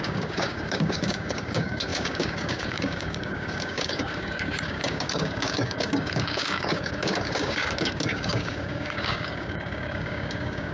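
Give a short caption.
Small fishing boat's engine idling steadily.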